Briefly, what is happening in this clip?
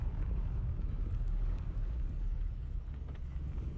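1988 BMW E28 driving, a steady low engine and road rumble.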